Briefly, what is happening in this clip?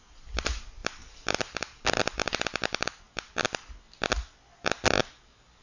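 Computer keyboard being typed on: keys clicking in quick runs, with single separate clicks between them.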